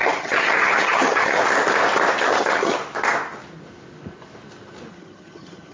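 Audience applauding for about three and a half seconds, then dying away.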